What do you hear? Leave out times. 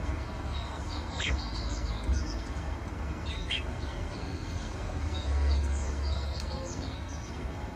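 Budgerigar giving short, scattered high chirps over a low steady hum.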